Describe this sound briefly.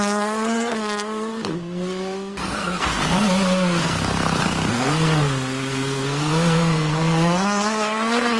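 Hyundai i20 R5 rally car's 1.6-litre turbocharged four-cylinder engine revving hard as it slides through corners on a loose surface. The pitch climbs and drops over and over with gear changes and lifts, and the sound breaks off abruptly several times.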